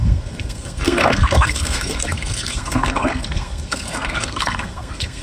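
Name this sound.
water splashing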